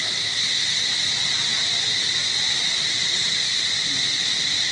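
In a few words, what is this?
insects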